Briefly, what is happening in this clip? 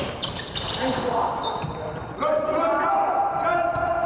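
Basketball game sounds in a sports hall: a ball bouncing on the court, mixed with players' voices calling out.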